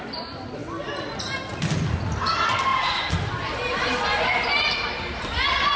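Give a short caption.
Volleyball rally sounds in a school gym: the ball being struck and hitting the hardwood floor at intervals, with voices calling out, all echoing in the large hall.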